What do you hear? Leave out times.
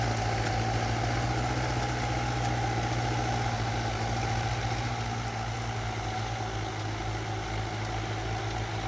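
Belarus tractor's diesel engine running steadily while pulling a disc plough through the soil.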